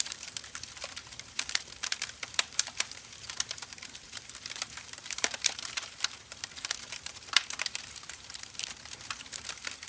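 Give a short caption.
Wood fire crackling faintly, with irregular small pops and clicks.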